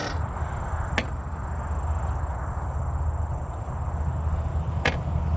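Three sharp knocks on a boat as a bass is landed over the side: one near the start, one about a second in, and one about five seconds in. A steady low rumble runs underneath.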